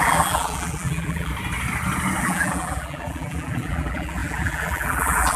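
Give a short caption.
Sport motorcycle engines running and pulling away over steady road traffic noise, with vehicles passing close.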